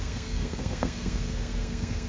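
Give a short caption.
A fishing ship's engine running with a steady low drone, with wind buffeting the microphone.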